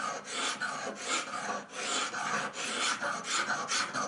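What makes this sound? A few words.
hand tool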